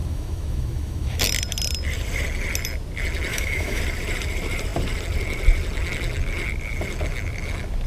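Spinning reel being cranked to reel in a hooked fish: a steady whir from the reel's gears, with a short rattle of clicks about one and a half seconds in and a low steady rumble underneath.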